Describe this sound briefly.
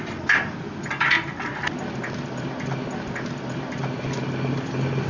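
A metal chain and padlock rattling and clicking against a steel bar gate as it is locked.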